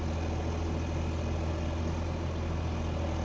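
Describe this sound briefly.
Atlas Copco dewatering pump's engine running steadily with a deep, even hum.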